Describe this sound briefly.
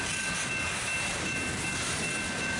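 Freight train of covered hopper cars rolling past: a steady rumble and clatter of steel wheels on the rails.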